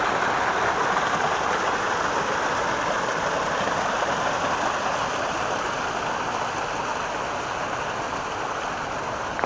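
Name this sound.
stream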